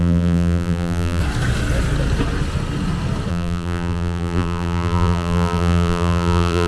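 A vehicle engine running with a steady low rumble, growing louder and rising in pitch toward the end as it comes closer.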